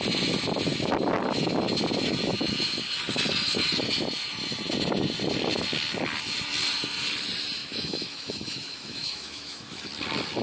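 Small propeller aircraft flying overhead, heard as a steady high drone, with irregular gusty rushes of noise over it.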